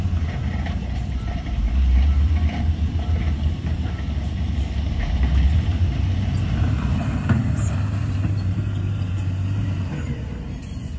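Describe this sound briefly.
Heavy diesel machinery engine running under load, its low drone rising and falling in pitch several times as it works.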